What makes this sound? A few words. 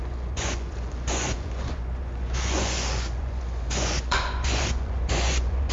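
spray gun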